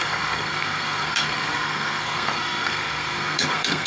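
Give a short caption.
Metal spoon stirring in a metal pot of curry, clinking and scraping against the pot now and then over a steady hum.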